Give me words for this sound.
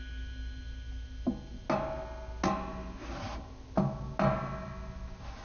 180820 Boxing bell, various rings dings pulses close distant, Soulpepper TORONTO
Various rings and dings from boxing bell.
ring, ding, bell, boxing